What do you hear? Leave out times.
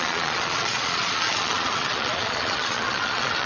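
Steady engine and road noise of a moving vehicle, heard from aboard it, with a faint whine running through it.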